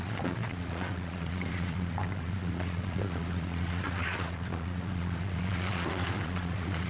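Steady hiss and low hum of an old optical film soundtrack, with scattered faint clicks and soft rustling as the couple embrace and kiss.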